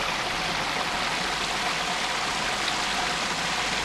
circular street lamp trapped between two ponds
1 January 2014, 14:50